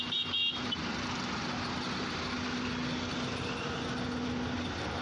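Bus engine running at idle, a steady low hum. A quick run of short, high beeps sounds within the first second.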